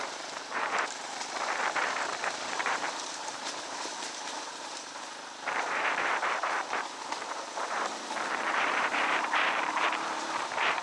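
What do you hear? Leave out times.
Dual-sport dirt bike ridden over a rocky trail: the engine runs under heavy wind noise on the microphone, with rattles and knocks from the rough ground.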